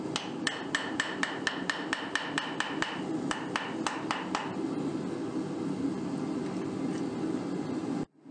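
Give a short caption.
Hand hammer striking red-hot wire on the horn of a steel anvil.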